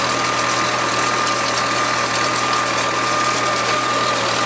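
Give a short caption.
Tractor engine running steadily while pulling a Case 281 hay rake through cut hay, with a constant high whine over the engine noise.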